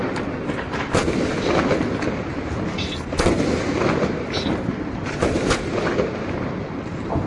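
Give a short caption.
Aerial fireworks firing and bursting overhead: irregular sharp bangs over continuous crackling.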